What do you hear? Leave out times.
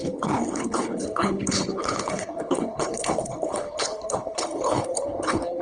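Close-miked chewing of crispy fried catfish: a steady run of short, dry crunches and crackles as the batter-coated fish is bitten and chewed.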